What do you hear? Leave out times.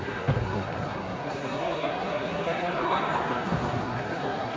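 Ringside crowd in a large hall: a steady murmur of voices with scattered shouts from spectators.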